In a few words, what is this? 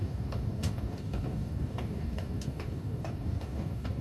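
ductwork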